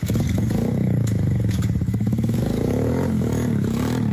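Small underbone motorcycle engine starting suddenly about a quarter second in, then running loudly with the revs rising and falling.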